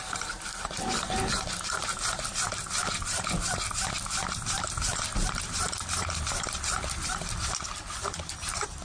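Topeak JoeBlow Sport floor pump being worked with steady, rhythmic strokes, each a click with a short hiss of air, inflating a road-bike tyre to high pressure.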